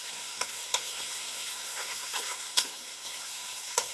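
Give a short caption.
Food sizzling in a hot pan over a wood fire: loudest as it starts and slowly dying down.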